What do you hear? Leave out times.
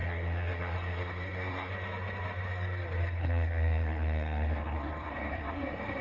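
Suzuki GSX-R600 inline-four sportbike engine running hard, recorded onboard with heavy wind rumble.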